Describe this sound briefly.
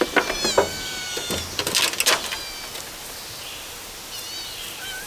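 Hungry feral cats meowing repeatedly for food.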